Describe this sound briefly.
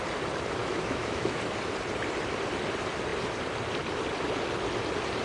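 Floodwater running through a flooded hardwood bottom, a steady rushing wash.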